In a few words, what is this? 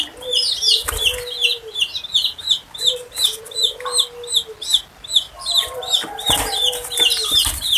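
dove chick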